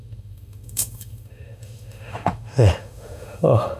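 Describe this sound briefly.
Garlic cloves being peeled by hand: faint, scattered crackles and ticks of the dry papery skin being picked and torn off, over a steady low hum.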